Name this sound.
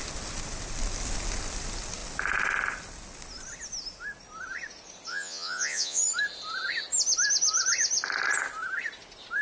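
frog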